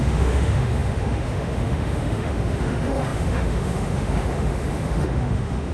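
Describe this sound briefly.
Busy city-square ambience: road traffic running steadily, with a low rumble and faint voices of passers-by.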